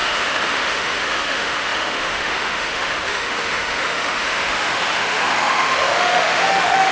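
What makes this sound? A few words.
applause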